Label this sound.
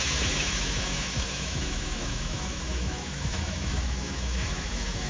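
frying meat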